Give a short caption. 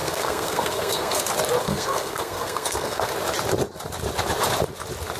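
A flock of racing pigeons feeding at a grain trough: a dense, constant patter of beaks tapping and pecking, with feet scuffling and some low cooing.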